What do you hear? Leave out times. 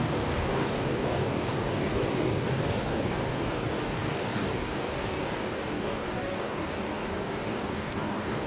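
Large ro-ro passenger ferry passing close by, with a steady rush of water along its hull mixed with wind.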